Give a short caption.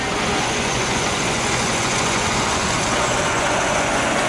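Heavy truck tractor units driving off one after another with their diesel engines running. Four long blasts of a chorded air horn sound over the engines.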